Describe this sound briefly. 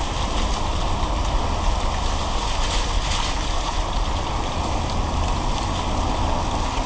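Car driving on a wet road in rain: a steady hiss of rain and tyre spray over a constant low road rumble.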